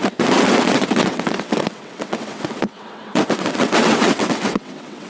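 Thin plastic grafting tape crackling as it is stretched and wound tightly around grafted papaya stems. It comes in two spells of crackling, about two seconds and a second and a half long, with sharp clicks between and at the end.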